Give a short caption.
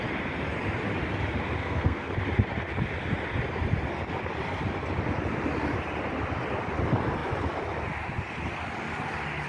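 Steady wind rumbling on the microphone, mixed with the hiss of road traffic passing below.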